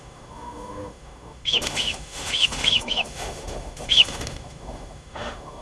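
Newly hatched chick peeping: a string of short, high peeps, each rising and falling in pitch, between about two and four seconds in.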